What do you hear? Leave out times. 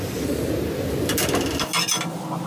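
Wooden blocks and a bar clamp being handled on a metal bandsaw table: a few sharp knocks and clinks.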